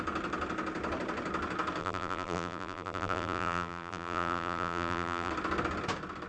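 Tractor engine running with a fast, steady knocking rattle, an engine sound that comes in abruptly out of silence.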